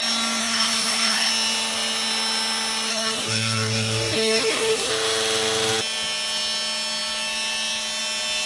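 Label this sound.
power tool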